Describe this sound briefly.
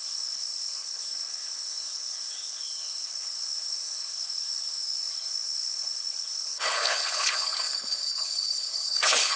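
Insects whine steadily, with a few faint bird chirps.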